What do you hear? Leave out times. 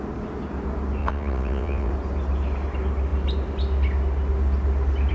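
Diesel locomotive's engine (EMD WDP4, a two-stroke V16) running as it approaches through a tunnel, a low steady sound that grows louder. Birds chirp over it several times.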